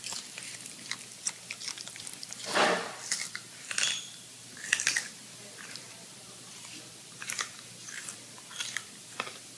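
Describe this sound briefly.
A toy poodle chewing raw carrot: a scattered series of short, sharp crunches.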